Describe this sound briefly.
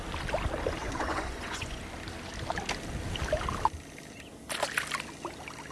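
Kayak paddle strokes.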